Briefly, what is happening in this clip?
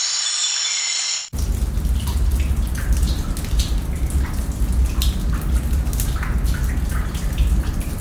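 Jungle ambience: birds calling in short gliding calls over a steady high drone.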